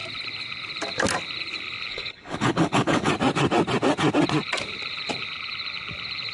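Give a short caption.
Night insects chirping steadily in a high, pulsing chorus.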